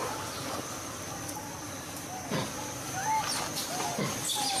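Macaques giving short squeaky chirps and gliding calls, a few scattered through the clip and more frequent in the second half, over a thin steady high-pitched tone.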